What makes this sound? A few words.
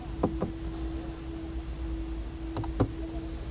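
dashboard tapping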